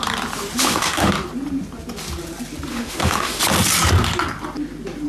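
A kitten scrambling and thumping on a wooden floor as it plays around a plastic track toy. There are two bursts of scuffling, a short one about a second in and a louder, longer one a little over halfway through.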